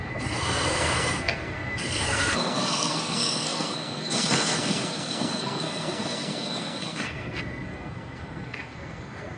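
Aerosol can of cavity wax hissing as it sprays through a long 360-degree spray wand into a truck frame rail: two short bursts, then a longer spray of several seconds that stops about seven and a half seconds in.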